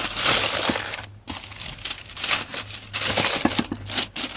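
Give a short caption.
Tissue paper crinkling and rustling as hands unfold the wrapping inside a shoebox, in bursts with a few short pauses.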